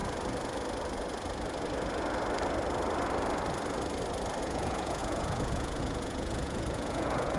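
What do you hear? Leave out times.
Boeing 737's twin turbofan jet engines at taxi power as the airliner rolls past.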